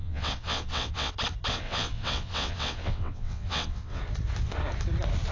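Airsoft replica firing a rapid string of sharp shots, about five a second, over a steady low rumble. The shots fade out about three and a half seconds in.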